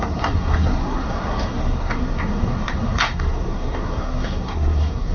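Light scattered clicks and taps from a 1:24 diecast BMW i8 model car being handled, its butterfly doors and small metal and plastic parts moved by hand, over a low steady hum. The sharpest click comes about three seconds in.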